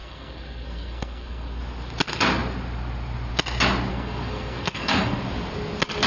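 Tippmann TPX paintball pistol, powered by a 12-gram CO2 cartridge, firing four single shots a little over a second apart. Each shot is a sharp crack followed a fraction of a second later by a softer sound.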